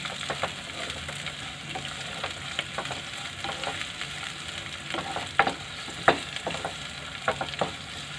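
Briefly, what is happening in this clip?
Chopped onion and capsicum sizzling as they are lightly sautéed in hot oil in a non-stick kadhai, stirred with a spatula that scrapes and taps against the pan at irregular intervals over a steady hiss.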